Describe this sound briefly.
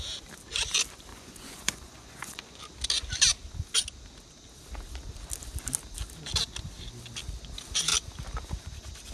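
Scattered clicks, taps and rustles of hands handling syringes, vials and plastic packets while veterinary darts are prepared, over a faint steady high hiss.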